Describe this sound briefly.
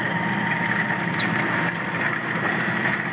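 John Deere tractor engine running steadily under heavy load while pulling a Simba X-Press cultivator, heard from inside its cab, with a constant high-pitched whine over the engine.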